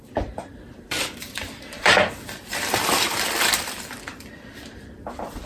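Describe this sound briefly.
A package of raw chicken thighs being opened.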